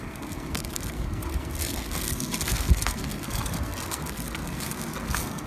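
Thin plastic shopping bag rustling and crinkling in short scattered bursts as it is carried while walking, over a low steady rumble on the phone microphone.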